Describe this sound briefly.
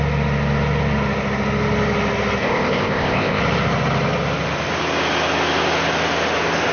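Road traffic with a large truck's engine running.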